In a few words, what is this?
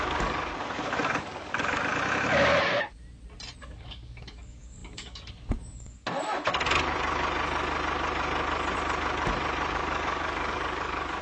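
tractor engine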